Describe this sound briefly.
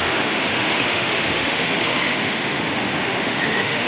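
Steady rush of falling and flowing water from a monsoon waterfall and the stream below it.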